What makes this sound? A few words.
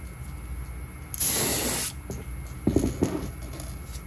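airbrush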